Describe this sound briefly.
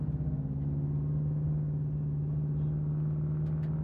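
Rally car's engine running steadily, heard from inside its stripped cabin as a loud, even drone while it moves slowly in traffic.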